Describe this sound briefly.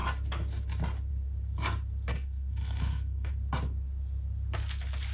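Scattered clicks and light knocks of objects being handled over a steady low hum.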